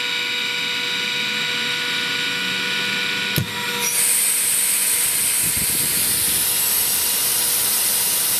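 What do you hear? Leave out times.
ELGI E05en rotary screw compressor running with a steady whine.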